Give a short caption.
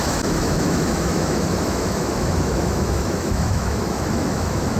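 Steady rush of a waterfall pouring into a rock plunge pool, a continuous even roar of falling water.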